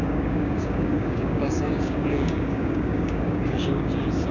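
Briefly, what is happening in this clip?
Steady drone of an airliner cabin at cruise altitude: engine and airflow noise heard from a window seat beside the engine.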